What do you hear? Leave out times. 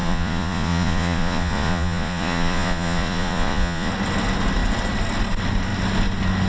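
Kubota DC-70 Plus combine harvester running steadily while cutting and threshing rice. Its diesel engine gives a constant, unchanging low note under the wider noise of the working machine.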